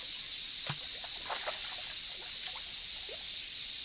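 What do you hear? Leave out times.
Steady high-pitched insect chorus, with a few short splashes as the hooked patin catfish thrashes at the surface.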